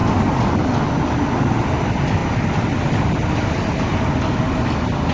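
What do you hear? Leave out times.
Street traffic noise with a CRRC supercapacitor tram pulling away along its street track, the low running rumble slowly fading as it draws off.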